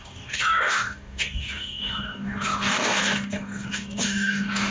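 A bird calls once about a second in, and a short noisy burst follows near the three-second mark.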